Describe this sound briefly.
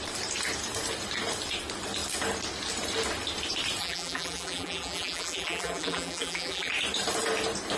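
Marinated chicken pieces deep-frying in hot oil in a steel wok, sizzling steadily, with several sharp metallic clinks of a wire spider skimmer against the pan.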